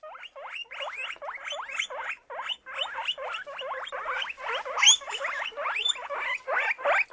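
Guinea pigs squeaking: a rapid run of short rising squeaks, about four or five a second, with one louder, higher squeal about five seconds in.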